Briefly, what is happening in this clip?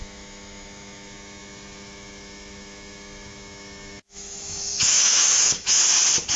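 Aerosol spray paint can spraying in short bursts, speckling black over a white coat.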